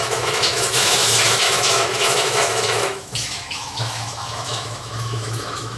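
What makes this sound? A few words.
water tap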